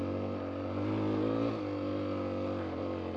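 Suzuki DR-Z250 dirt bike's single-cylinder four-stroke engine pulling hard up a steep trail hill climb, its pitch stepping up and down a few times as the throttle changes.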